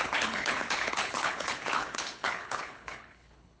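An audience clapping, the applause thinning out and dying away about three seconds in.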